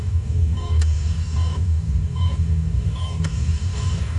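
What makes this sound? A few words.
patient monitor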